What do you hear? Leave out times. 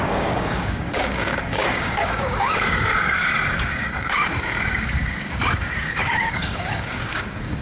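Arrma Typhon TLR Tuned 1/8 RC buggy, its 1650 kV brushless motor on a Max6 160 A system, driving on asphalt.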